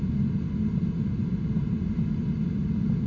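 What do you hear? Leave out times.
Loud, steady, deep rush of a waterfall and its whitewater rapids, with no break or change.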